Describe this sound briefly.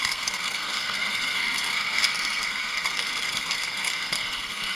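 Drift trike rolling fast downhill on asphalt.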